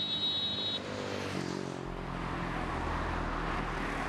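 Road traffic: a steady wash of passing vehicles, with a low drone from the score coming in about halfway.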